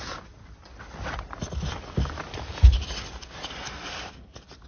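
Scratching, rustling handling noises with scattered clicks and low knocks, the loudest a single dull thump about three seconds in.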